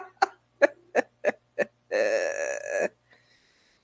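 A woman laughing in a run of short bursts, then a single pitched, wavering vocal sound about a second long.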